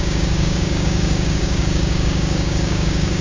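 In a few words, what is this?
hum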